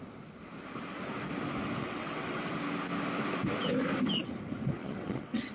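Steady background noise with a low rumble, picked up by an open microphone. A few short, high, falling chirps and soft knocks come near the middle.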